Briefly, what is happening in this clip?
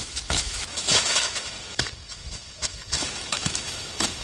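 Machete blade chopping into dry, stony soil while digging for earthworms.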